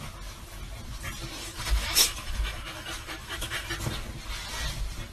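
Chow chow dogs panting while a puppy noses and mouths at an older chow lying on the carpet, with soft low bumps and one sharp hissy burst a little before halfway.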